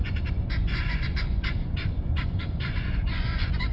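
A flock of domestic guinea fowl calling: many short, harsh calls overlapping, several a second, over a steady low rumble.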